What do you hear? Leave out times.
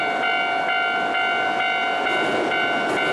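Japanese level-crossing warning bell ringing in quick, even strokes.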